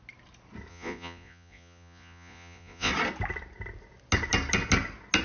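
A metal spoon stirring thin lentils and water in a stainless-steel saucepan, quietly at first. About three-quarters of the way through comes a quick run of sharp metal clinks of the utensil against the pot.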